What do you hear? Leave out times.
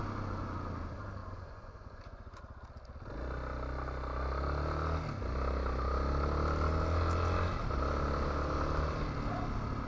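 Yamaha Lander 250 single-cylinder four-stroke motorcycle engine running under way, revving up and down through the gears.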